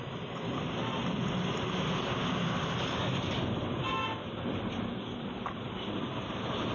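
Road traffic passing close by: a steady rush of engine and tyre noise that swells about half a second in, with a short horn toot about four seconds in.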